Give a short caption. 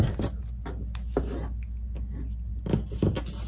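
Double-sided adhesive tape being pulled from its roll, torn off and pressed onto cardstock: a scatter of short taps and clicks with a few brief tearing rasps.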